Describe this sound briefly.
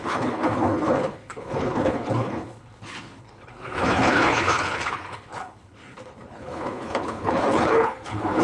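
Rusted steel fuel tank from a 1997 Honda Civic being dragged out from under the car across a concrete floor.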